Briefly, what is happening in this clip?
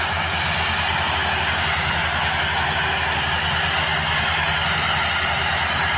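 Tractor diesel engines running hard under load, as two tractors haul a heavily loaded sugarcane trolley.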